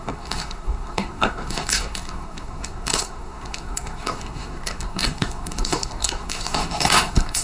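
Fingers handling the opened Nexus 7 tablet's internal parts: irregular small clicks and taps of plastic and metal, with a louder cluster of clicks about six and a half seconds in.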